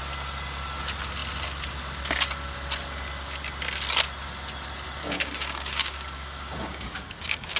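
Thin metal toy chain clinking and rattling as it is piled into the plastic cargo bed of a toy truck, in scattered clicks and short rattles over a steady low hum.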